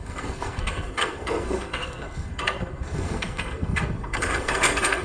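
Well pulley with a rope running over it as water is hauled up from an open well: irregular metallic clicking and rattling that gets busier and louder near the end.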